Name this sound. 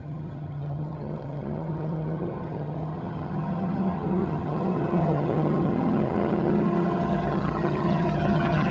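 car engine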